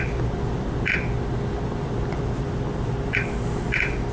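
Four short, sharp clicks, unevenly spaced, as PIN digits are tapped on the Smartmatic vote-counting machine's touchscreen keypad.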